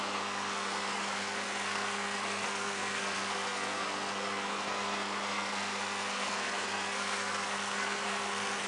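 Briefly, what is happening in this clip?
MTD 53SPKV HW Advance lawn mower's petrol engine catching and running at a steady speed on its test start after carburettor work.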